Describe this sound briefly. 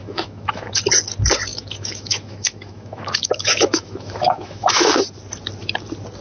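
Close-miked eating sounds: a person chewing and biting into sauce-glazed pork on the bone, in irregular short bites and chews with a few longer ones.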